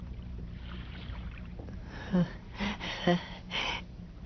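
Steady low hum of a steamboat's engine, with a boy's short gasps and effort sounds coming four times in the second half.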